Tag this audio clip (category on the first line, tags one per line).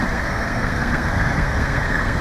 Soundscapes > Nature
modified-soundscape
sound-installation
soundscape
data-to-sound
field-recording
natural-soundscape
raspberry-pi
nature
Dendrophone
artistic-intervention
weather-data
alice-holt-forest